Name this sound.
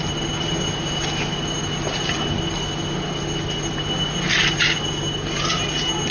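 leaves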